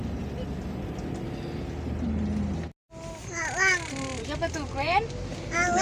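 Steady low rumble of a car heard from inside the cabin. About halfway through the sound cuts out for a moment, then voices come in over the car noise.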